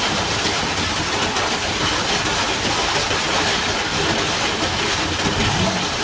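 Heavy rain on the windscreen and cab of a moving Suzuki New Carry pickup, mixed with tyre spray and road noise, heard from inside the cab as a steady hiss.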